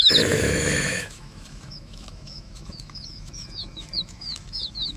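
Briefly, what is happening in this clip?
A group of domestic chicks peeping constantly in a dense chorus of short, high, falling chirps.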